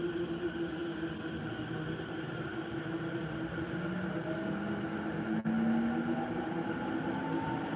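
Electric commuter train running, heard from inside the passenger car: a steady rumble with a whine held at one pitch, and a higher whine rising slowly in the second half.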